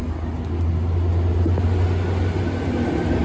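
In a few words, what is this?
vehicle engine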